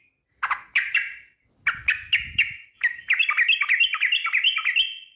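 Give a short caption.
Yellow-vented bulbul (trucukan) singing in-form.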